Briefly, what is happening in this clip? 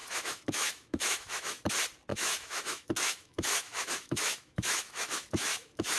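Uncooked rice being winnowed in a flat woven-bamboo winnowing tray.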